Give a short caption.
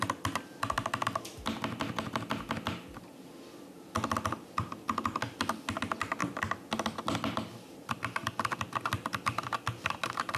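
Typing on a Keychron K8 mechanical keyboard fitted with Melgeek PBT keycaps: fast runs of keystrokes broken by short pauses. The PBT caps give a calm, muted 'koto-koto' sound rather than the clattery 'kacha-kacha' of the stock ABS caps.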